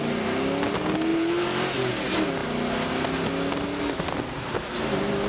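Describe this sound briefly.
A car engine accelerating through the gears, its note climbing and dropping back at each gearshift.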